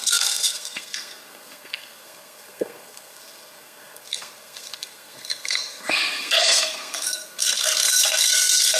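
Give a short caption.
Glass straw stirring in a drinking glass with ice, clinking and scraping against the glass.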